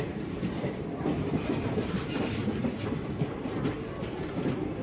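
Moving passenger train coach running over the track, heard from its open doorway: a steady rumble with wheels clattering irregularly over the rails.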